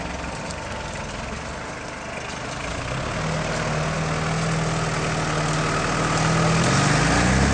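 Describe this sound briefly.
Suzuki 4x4's engine running at low revs as it creeps down a steep slope through thick bushes, growing steadily louder as it nears, with foliage brushing over the bodywork.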